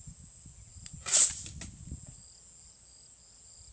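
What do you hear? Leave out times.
Homemade PVC-pipe bottle rocket launcher firing again and again: isopropyl alcohol vapour lit inside the pipe goes off in a sharp pop that shoots out a plastic bottle.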